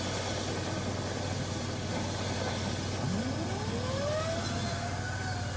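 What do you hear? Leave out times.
Dryer vent cleaning equipment running steadily: a hum under a hiss.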